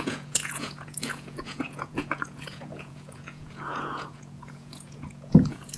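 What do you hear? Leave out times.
Close-miked biting, crunching and chewing of chocolate candy bars and wafer-and-cookie treats, many small irregular crunches, over a faint steady hum.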